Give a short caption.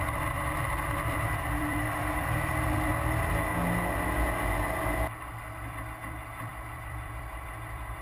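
Straight-piped 2002 Cummins turbo diesel in a Dodge Ram pulling hard under acceleration, rising in pitch through the gears, tuned to over-fuel and blow black smoke.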